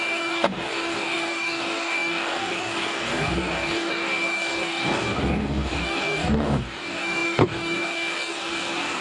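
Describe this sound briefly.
Electric air blower running steadily with a high whine and a rush of air, blowing start air into a propane pulsejet.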